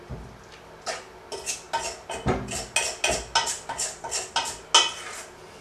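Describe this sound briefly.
A metal utensil clinking and scraping against a stainless-steel mixing bowl while mashing boiled potatoes.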